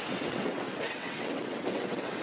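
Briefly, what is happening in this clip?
Freight train of tank cars rolling past, with steady wheel-on-rail rumble and rhythmic clatter over the rail joints.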